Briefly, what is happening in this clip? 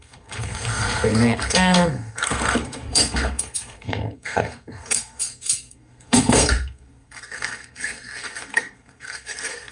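Wired ribbon rustling and crinkling as it is handled and looped, with scattered light clicks.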